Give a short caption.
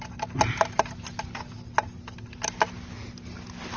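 A thin metal rod tapping and scraping inside the crucible of a graphite Cadweld (exothermic welding) mold, probing the small tap hole at its bottom: a run of small, irregular clicks.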